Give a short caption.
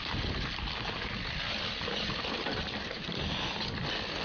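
Mountain bike rolling fast down a dirt forest singletrack: tyres on dirt and leaf litter with a steady rumble, and frequent short knocks and rattles from the bike over roots and bumps.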